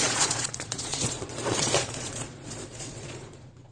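Clear cellophane bags crinkling as they are handled, dying away about three seconds in.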